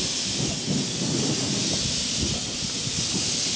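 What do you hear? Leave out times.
Steady loud hiss of steam blowing from a 15-inch-gauge miniature steam locomotive's open cylinder drain cocks as it moves slowly off with its train.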